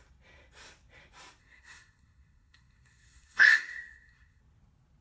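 A sharp gasping intake of breath with a shouted curse about three and a half seconds in, as a sneeze starts to come on and is held back. Before it, a few faint clicks and rattles from handling a plastic toy cap gun.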